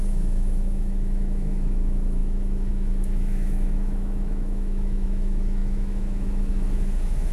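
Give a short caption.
Car engine idling steadily, heard inside the cabin as a low rumble with a steady hum.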